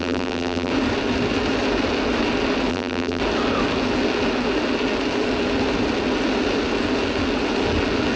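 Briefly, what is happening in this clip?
Steady riding noise of a mountain bike on asphalt, picked up by a camera mounted on the bike: tyres and drivetrain running with a mechanical rattle.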